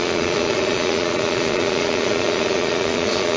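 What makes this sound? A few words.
drone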